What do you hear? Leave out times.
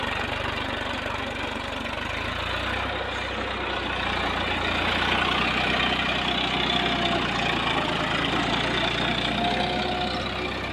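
Massey Ferguson 241 DI tractor's three-cylinder diesel engine running steadily under load as it pulls a rear-mounted plough through the soil.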